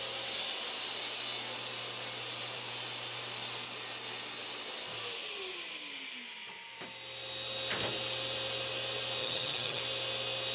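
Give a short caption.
Table saw running and cutting 3/4-inch plywood panels.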